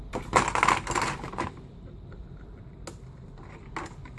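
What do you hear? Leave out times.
Hard plastic being handled: a toy quadcopter's plastic body knocking and clicking against its thin plastic packaging tray as it is turned over and set down, with crinkling of the tray.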